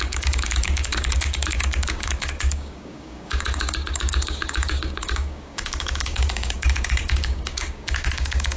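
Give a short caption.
Fast typing on a Keychron Q1 mechanical keyboard with lubed Kailh Box Jade clicky switches on a steel plate. It makes a dense stream of crisp clicks, mixed with the lower thock of the spacebar.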